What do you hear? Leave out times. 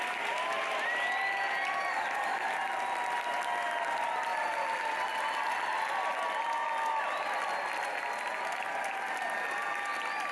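Concert audience applauding, with shouts and whoops over steady clapping.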